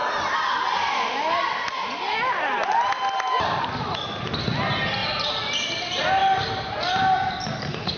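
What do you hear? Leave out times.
Basketball game on a hardwood gym floor: sneakers squeaking in short rising-and-falling chirps, a ball bouncing, and spectators' voices throughout. The gym hall echoes.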